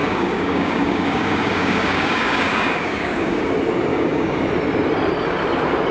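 Class 153 diesel multiple unit passing close by: its underfloor Cummins diesel engine running, with wheels rolling on the rails. A thin high whine falls steadily in pitch from about three seconds in as the unit goes by.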